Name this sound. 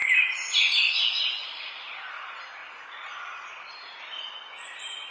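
bird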